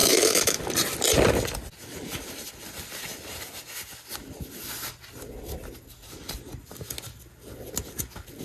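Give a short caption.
Hands handling fishing gear and pulling on fabric fingerless fishing gloves.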